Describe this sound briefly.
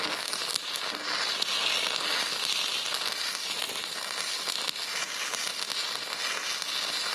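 Stick-welding arc from a Technolith electrode crackling steadily as a bead is laid.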